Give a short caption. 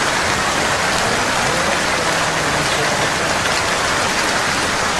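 Steady rain falling, an even hiss with no break.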